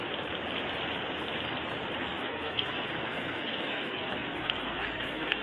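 Heavy rain pouring steadily onto a muddy dirt road: a dense, even hiss of drops.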